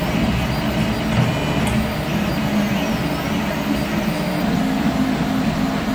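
Home-built CoreXY 3D printer mid-print: its stepper motors hum in tones that shift pitch every fraction of a second as the print head moves, over a steady whoosh of cooling fans.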